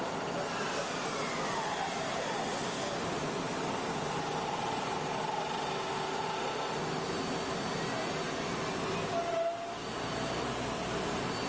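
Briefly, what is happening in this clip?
Multi-tasking CNC lathe running through its cycle.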